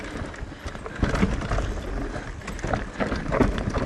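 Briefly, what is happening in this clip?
Haibike AllMtn 3.5 e-mountain bike clattering over roots and rocks on a technical trail: a dense, irregular run of knocks and rattles from tyres, suspension and drivetrain, over a rumble of rolling noise.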